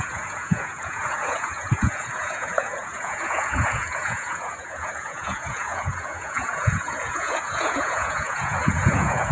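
Small sea waves washing and lapping against shoreline rocks: a steady rush of water with irregular low thumps.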